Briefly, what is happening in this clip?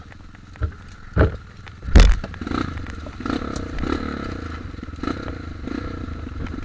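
Off-road dirt bike engine running steadily as the bike rattles over a rough, muddy trail.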